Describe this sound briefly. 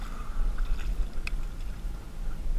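Low rumble and rustling handling noise on the camera mic, with a few small crackles and a sharp click, as a caught bass is let go back into the water at the bank.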